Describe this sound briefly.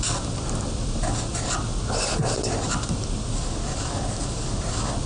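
Felt-tip marker writing on a sticky note, picked up close.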